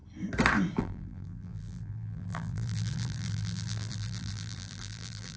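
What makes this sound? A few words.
paint stirring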